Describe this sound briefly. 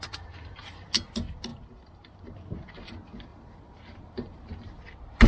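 Metal hand tools clinking as a ratchet and 13 mm socket are worked on the brake caliper bolts.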